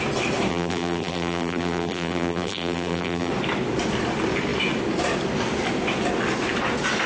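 A person chewing a bite of sauced bone-in chicken wing, with scattered small wet clicks and smacks and one sharper click about two and a half seconds in.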